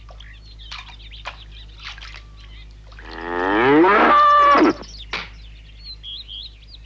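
A cow mooing once: one long moo of about a second and a half that rises in pitch, midway through. Faint scattered clicks and rustles sound around it.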